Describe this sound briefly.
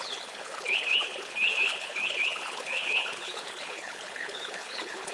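Nature ambience track of a steady running stream.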